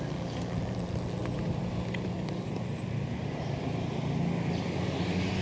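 Urban road traffic: a steady low engine hum with a vehicle passing, growing louder near the end.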